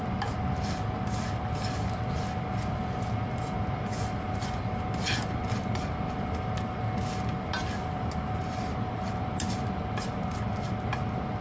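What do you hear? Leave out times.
Wooden chopsticks stirring dried baby sardines in a nonstick frying pan: many light clicks and taps against the pan, with a few sharper knocks, over a steady background hum with a faint constant whine.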